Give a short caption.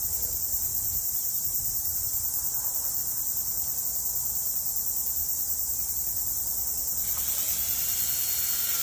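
Cordless drill driving screws through bamboo into the raft platform in three runs.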